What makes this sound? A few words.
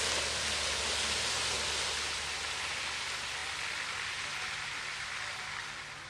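off-road vehicle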